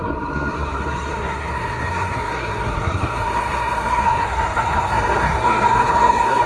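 Electric motor of a ski boat's engine-hatch lift running as the lid rises, a steady whine that starts abruptly just after the beginning and grows slowly louder.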